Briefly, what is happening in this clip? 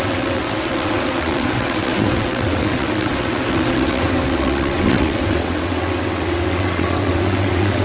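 Coach's diesel engine running with a steady drone, heard from inside the coach as it drives on a wet road.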